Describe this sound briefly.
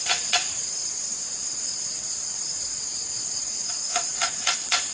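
Forest insects buzzing steadily at a high pitch.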